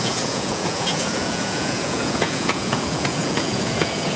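Miniature steam locomotive, a scale Merchant Navy class replica, running past with steam hissing, followed by its coaches rolling by; from about halfway the wheels click sharply on the track.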